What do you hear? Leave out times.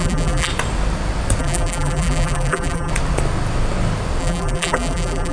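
Computer keyboard typing a password.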